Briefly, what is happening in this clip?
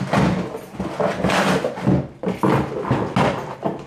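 Cardboard box being handled and its flaps folded: irregular scraping and rustling of cardboard, in strokes of uneven length.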